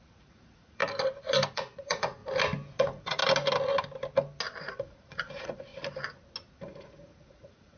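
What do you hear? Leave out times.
Rapid metallic clicks and clinks of a spanner turning the bolt on a bench grinder's steel tool rest, with the grinder switched off.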